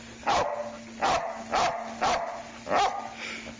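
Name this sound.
dog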